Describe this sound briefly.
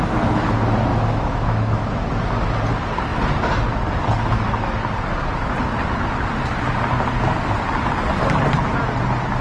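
City street traffic: motor vehicles passing with a steady rumble of engines and tyres.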